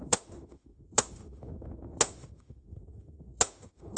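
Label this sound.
handgun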